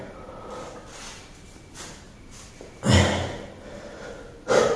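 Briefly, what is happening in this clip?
A man's heavy breathing while doing push-ups: four sharp, forceful exhales that each tail off quickly.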